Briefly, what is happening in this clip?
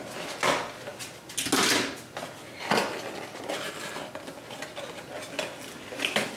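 Hard plastic packaging of a GoPro camera being pried and pulled apart by hand.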